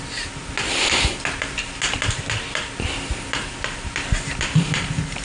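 Chalk writing on a chalkboard: a quiet string of sharp, irregular clicks as the chalk strikes the board, with short scratchy strokes between them as characters and lines are drawn.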